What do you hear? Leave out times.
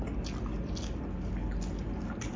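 Close-up wet eating sounds of people chewing and sucking on sauce-covered fried chicken: irregular lip smacks and squishy, sticky clicks.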